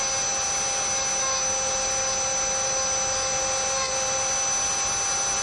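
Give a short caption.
Dremel rotary tool in a drill-press stand milling slots in hard PVC sheet. It gives a steady high motor whine with the bit's cutting noise over it, wavering slightly in pitch now and then as it cuts.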